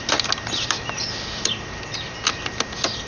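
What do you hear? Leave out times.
Irregular small clicks, taps and rattles of hard plastic and metal parts handled by hand: the climate control panel of a 2001 Honda Civic being worked on.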